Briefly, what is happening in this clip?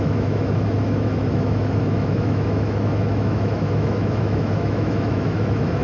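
Jet airliner cabin noise during the climb after takeoff: a loud, even drone of the engines and rushing air with a strong steady low hum, unchanging throughout.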